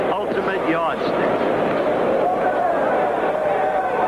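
Arena crowd noise: many spectators shouting and calling out at once over a steady hubbub, the shouts thickest in the first second, with one voice holding a long call near the end.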